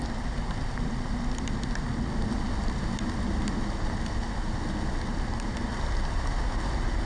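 Rain and wind on a handheld microphone: a steady low rumble under a light hiss, with scattered sharp ticks of drops.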